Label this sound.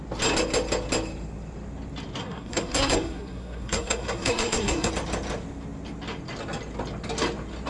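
hydraulic breaker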